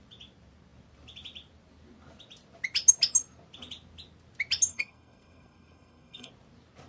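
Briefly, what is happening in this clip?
European goldfinch singing.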